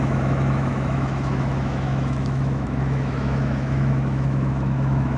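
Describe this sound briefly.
A ship's engine running with a steady low drone, under a shifting wash of water noise.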